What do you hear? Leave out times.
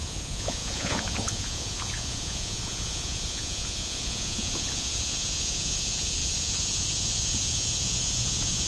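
Kayak paddle strokes in calm water.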